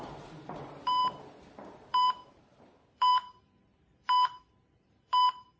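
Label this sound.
heart monitor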